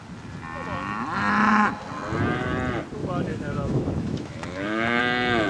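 Simmental-Angus feeder calves mooing, several calls overlapping. The loudest come about one and a half seconds in and again near the end, where one call rises and then falls in pitch.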